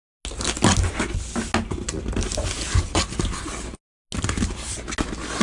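Cardboard case being torn open and handled: tearing and crinkling of cardboard with several sharp knocks, the sound cutting off abruptly now and then.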